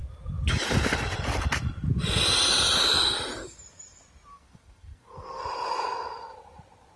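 Deep, forceful breathing of a man sitting in ice-cold water, used to control the breath against the cold. There is a long, loud breath out about two seconds in, and a softer breath near the end.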